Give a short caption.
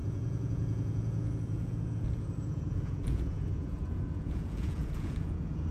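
VDL SB200 single-deck bus on the move, heard from the rear saloon: a steady low engine and road rumble, with a few sharp rattles and knocks from the body and fittings.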